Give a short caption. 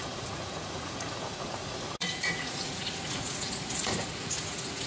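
Masala vadas (chana dal fritters) deep-frying in hot oil in a steel kadai.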